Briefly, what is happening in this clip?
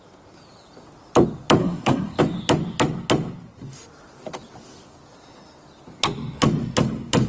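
Hammer driving nails into a wooden stud-wall frame, tacking in temporary nails.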